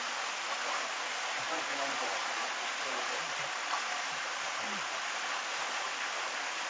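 Ten-metre waterfall pouring down a rock face and splashing into the pool below: a steady rush of water noise that does not let up.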